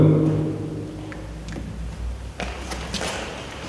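A man's voice trailing off in the first second, then a quiet low hum with a few faint soft knocks.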